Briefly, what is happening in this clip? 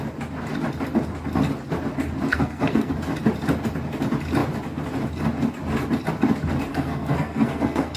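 Beko WTK104121W washing machine drum turning a wet, sudsy load in the main wash: the motor runs while water sloshes and clothes tumble.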